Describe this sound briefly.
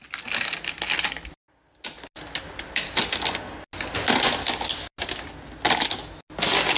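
Plastic-wrapped snack packets crinkling and tapping against clear plastic bins as they are set in one by one, with many sharp clicks and rustles in short irregular bursts and brief silences between them.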